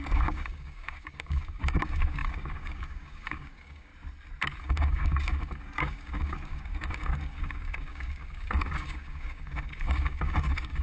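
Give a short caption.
Mountain bike descending a rocky dirt trail, heard from a camera on the bike or rider: wind buffeting the microphone, a rough rush of tyres on dirt and stones, and scattered sharp knocks and rattles as the bike hits rocks.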